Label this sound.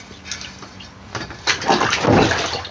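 water splashing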